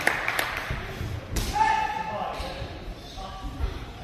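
A man's voice calling out in a large, echoing hall, with a few light knocks near the start and one sharp slap about one and a half seconds in.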